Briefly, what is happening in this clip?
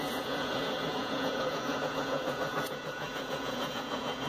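Double-stack intermodal train of container well cars rolling past: a steady, loud rumble of steel wheels on the rails.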